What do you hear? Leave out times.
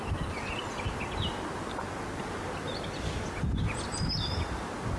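Small songbirds chirping and twittering.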